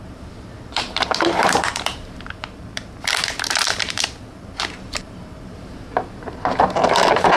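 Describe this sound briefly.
Foil Pokémon booster-pack wrappers and a clear plastic packaging tray crinkling and rustling as hands lift and handle the packs. Two short bursts.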